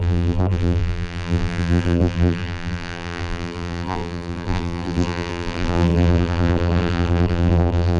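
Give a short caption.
Commencal Supreme DH29 downhill mountain bike rolling fast down a gravel path: tyres crunching on gravel, wind buffeting the camera's microphone, and scattered knocks and rattles from the bike over bumps.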